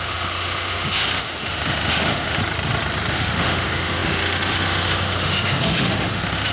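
Tractor engine running steadily while pulling a trailer across a soft, muddy field. A few brief louder rushing noises come over it, the loudest about five and a half seconds in.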